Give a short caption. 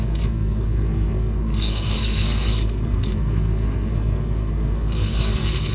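A 250 hp outboard motor running steadily with a constant low rumble, along with wind and water noise on the boat.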